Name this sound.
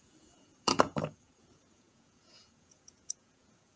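hand tools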